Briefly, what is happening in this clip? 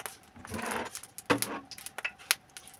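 Plantain slices frying in hot oil in a nonstick pan. A few scattered sharp clicks and pops come first.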